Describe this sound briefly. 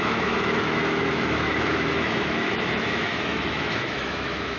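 Heavy machinery running loud and steady.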